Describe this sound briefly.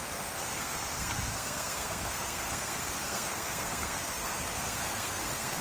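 Steady rushing noise with no pitch, even across the range.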